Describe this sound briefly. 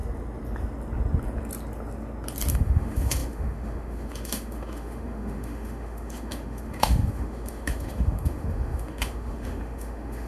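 Shiba Inu biting and chewing a large jerky-wrapped bone chew.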